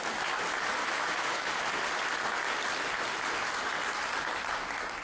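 Audience applauding, steady and then dying away near the end.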